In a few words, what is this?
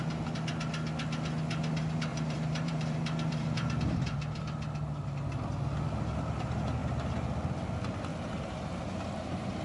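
tractor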